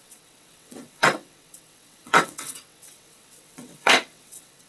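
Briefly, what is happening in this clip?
Hollow 3D-printed ABS plastic battery holders being set down one at a time on a wooden tabletop: a series of sharp plastic-on-wood clacks, about six over the stretch.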